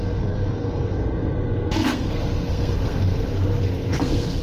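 Steady running rumble of a Metro-North M7 electric railcar heard from inside its restroom, with a thin steady hum. Two sharp knocks come through, one about two seconds in and a slightly softer one near the end.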